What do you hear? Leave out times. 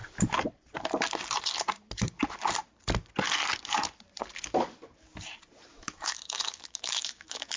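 A box of hockey cards being opened by hand.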